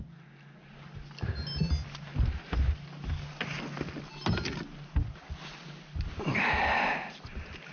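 Knocks and thumps of a landing net and gear against a fishing boat's hull and deck, then a short splash in the water about six seconds in, over a low steady hum.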